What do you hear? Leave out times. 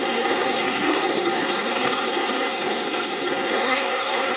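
Storm Vulcan 15A crankshaft grinder's wheel grinding the tig-welded rear main seal surface of a forged Willys 134 crankshaft, taking light finishing passes down toward 2.310 inches. It is a steady grinding hiss over a whine of several steady tones.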